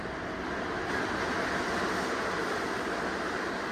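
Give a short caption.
Kawasaki R62 subway train running through a tunnel, heard from inside the front car.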